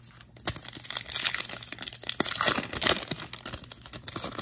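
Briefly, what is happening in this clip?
The wrapper of a 2021 Panini Illusions football trading-card pack being torn open and crinkled by hand.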